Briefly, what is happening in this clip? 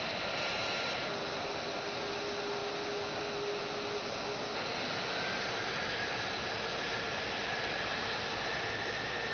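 F-35A Lightning II's Pratt & Whitney F135 turbofan running on the ground: a steady rushing noise with a high whine.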